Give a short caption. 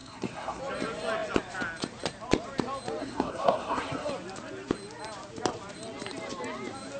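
Distant, indistinct voices of softball players talking and calling across the field.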